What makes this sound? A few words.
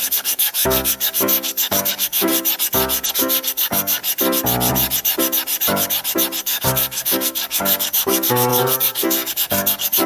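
pen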